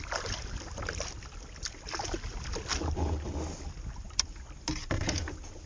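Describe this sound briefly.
Kayak paddle strokes dipping and splashing in the water, with scattered sharp knocks and a steady low rumble of wind on the microphone.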